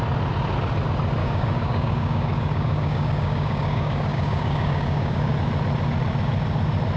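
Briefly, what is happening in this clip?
English Electric Class 40 diesel locomotive's engine working hard as it pulls a train away.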